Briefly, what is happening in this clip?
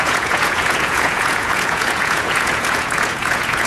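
A large audience applauding: many people clapping together in one long, steady ovation that does not let up.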